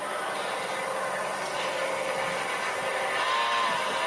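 Film soundtrack played over loudspeakers: a steady engine-like drone, with a louder wavering tone about three and a half seconds in.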